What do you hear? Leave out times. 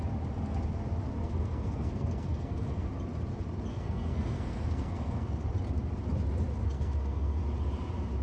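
Intercity bus at highway speed heard from inside the driver's cab: a steady low rumble of engine and road noise.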